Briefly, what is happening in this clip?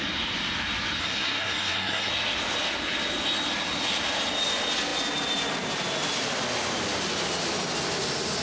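Boeing 737-500's twin CFM56-3 turbofan engines at takeoff thrust as the airliner rolls, lifts off and climbs past. A high whine holds steady.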